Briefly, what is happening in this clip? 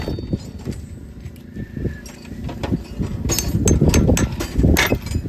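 A farrier's hammer driving horseshoe nails into a mule's hoof.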